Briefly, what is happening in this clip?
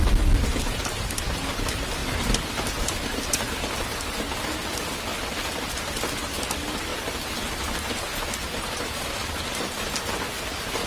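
Steady, even rain-like hiss sprinkled with faint ticks.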